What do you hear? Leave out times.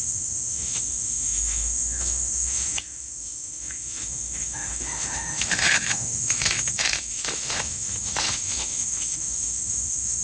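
Steady high-pitched chorus of insects.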